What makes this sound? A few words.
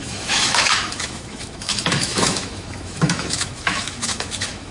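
dog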